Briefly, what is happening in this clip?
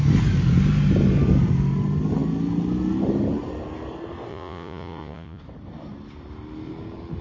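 1983 Honda Interceptor 750's V4 engine accelerating in several rising pulls as the motorcycle approaches.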